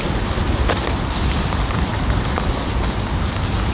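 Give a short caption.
Steady rain falling, with scattered single drops ticking sharply at irregular moments.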